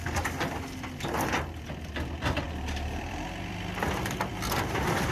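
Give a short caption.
Komatsu skid steer's diesel engine running steadily while its grapple crushes an old camper, with repeated cracking and splintering of the wooden frame and crumpling of the sheet-metal siding.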